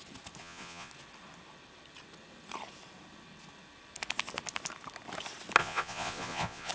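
Dog biting and mouthing a hard plastic Jolly Ball, teeth and paws knocking against it and the snow: quiet at first, then from a little past halfway a rapid run of clicks and knocks, with one sharper knock.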